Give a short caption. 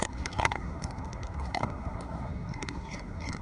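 Cat crunching dry kibble.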